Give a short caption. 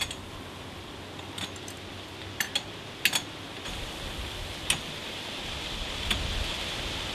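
An adjustable wrench clicking and clinking against a locking nut and the metal frame tube of a compost tumbler as the nut is tightened: about eight or nine sharp clicks, irregularly spaced, over a steady faint hiss.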